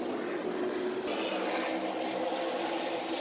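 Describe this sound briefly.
NASCAR V8 race engines running, a loud steady drone with a clear pitch.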